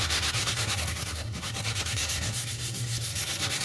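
Fine 00-grade steel wool rubbed briskly back and forth over a painted model-aircraft cowl, a steady scratchy hiss in quick, even strokes. It is knocking down a ridge of dried paint and overspray left along the edge of masking tape.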